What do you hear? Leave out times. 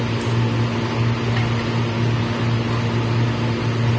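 A steady low machine hum, like a fan or appliance motor, runs throughout and is the loudest sound. Over it, a knife taps sharply on a plastic cutting board while string beans are cut.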